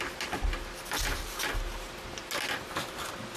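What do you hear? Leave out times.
Plastic building bricks clicking and rattling as loose pieces are picked up, sorted and snapped together, in irregular sharp clicks with a few louder clacks, over a faint steady hum.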